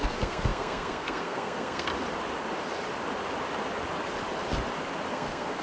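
Steady rush of flowing river water, with a few short low thumps on the microphone in the first second.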